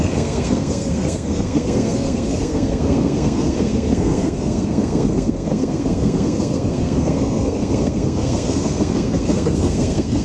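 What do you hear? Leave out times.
Freight cars of a mixed CSX train rolling past close by: a steady, loud rumble of steel wheels on rail with clacking as the wheels cross the rail joints.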